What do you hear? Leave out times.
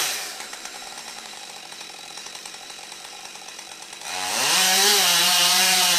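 Gas chainsaw idling steadily.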